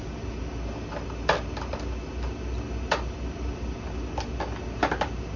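A handful of short, sharp clicks or taps at irregular intervals, the loudest about a second in and several close together near the end, over a steady low hum.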